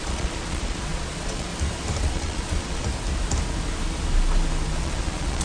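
Light, scattered clicks of a computer keyboard being typed on and a mouse being clicked, over a low background hum that grows louder about four seconds in.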